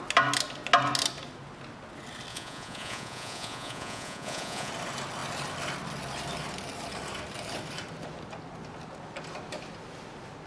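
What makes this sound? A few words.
ratchet wrench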